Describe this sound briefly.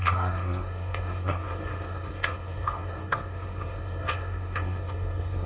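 A person eating chewy noodles and rice cakes.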